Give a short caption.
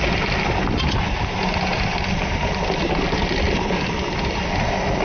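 Mountain bike riding fast down dirt singletrack: the tyres rumble over dirt and rocks, and the bike rattles, with scattered clicks and knocks, under steady wind noise on the microphone.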